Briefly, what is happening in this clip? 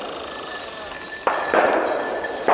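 Four shotgun shots, each trailing off in echo.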